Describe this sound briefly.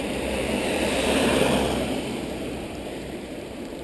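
Steady rush of wind and bicycle tyres on wet asphalt, with a vehicle passing on the wet road.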